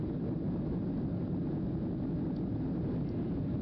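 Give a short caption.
Steady low noise of a Boeing 737's jet engines heard from inside the passenger cabin as the airliner taxis on the ground, level and unchanging.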